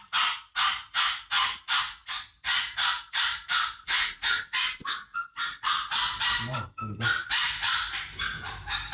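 Labrador licking at its sore, injured hind leg with quick wet laps, about two or three a second, running closer together near the end. The licking is a sign of pain in the foot.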